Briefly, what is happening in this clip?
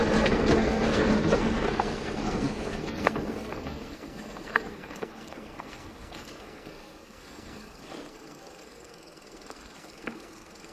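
Mountain bike riding over a rough trail.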